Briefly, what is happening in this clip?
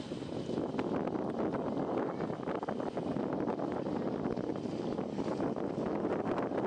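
Wind buffeting the microphone in a continuous rush, with indistinct voices mixed in.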